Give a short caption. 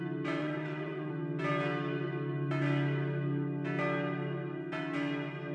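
Peal of three swinging bronze church bells tuned d', e' and f-sharp', cast by Laudy and hand-rung by rope in a wooden bell frame.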